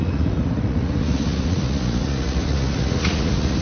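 Dual-action (DA) sander running steadily in the background as a low, continuous rumble, with a brighter hiss coming in about a second in.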